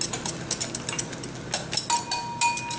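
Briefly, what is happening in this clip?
Wire whisk beating an egg with grated Parmesan in a ceramic bowl: rapid, irregular clicking of the wires against the bowl, a few strikes ringing briefly.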